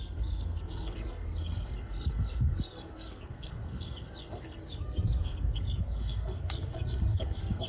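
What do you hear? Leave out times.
Birds chirping continuously, many rapid high chirps each falling in pitch, over a steady low rumble.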